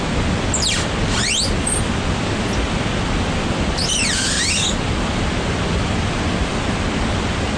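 Steady rushing noise of falling water, with two brief high squeaks that slide down in pitch, one about a second in and one around four seconds in.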